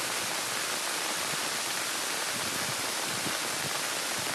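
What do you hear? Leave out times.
Heavy rain falling steadily, a dense even hiss.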